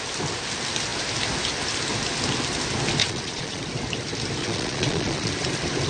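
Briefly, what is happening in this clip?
Heavy rain pouring down onto paving stones and garden, a dense steady hiss with scattered sharper drop ticks.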